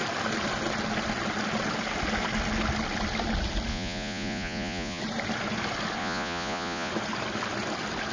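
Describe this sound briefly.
Small rocky creek running over and between boulders.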